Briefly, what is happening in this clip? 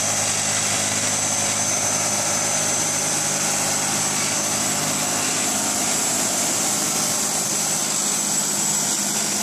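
Tractor diesel engine running steadily while driving a tractor-mounted mini round baler, which gathers and rolls dry sugarcane bagasse into a bale, with a steady mechanical whirr from the baler.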